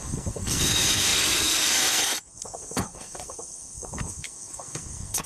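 Cordless drill running for about a second and a half with a steady whine, boring through aluminium sheet, then stopping abruptly. Two sharp clicks follow.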